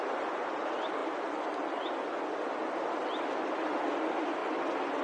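Outdoor evening ambience: a steady hiss with a faint, short rising chirp repeating roughly once a second.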